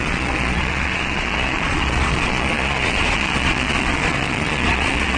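Steady hiss of rain and traffic on a wet city street, swelling a little in the middle.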